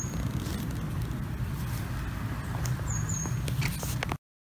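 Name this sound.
ambience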